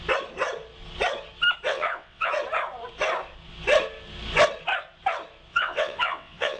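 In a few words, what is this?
dog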